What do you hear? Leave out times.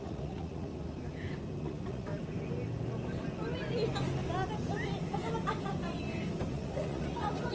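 Indistinct chatter of people walking through an airport jet bridge over a steady low rumble.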